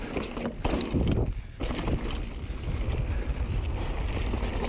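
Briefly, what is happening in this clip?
Mountain bike riding fast down a dirt singletrack: a steady rush of tyre and wind noise, with frequent rattles and knocks from the bike over the rough trail.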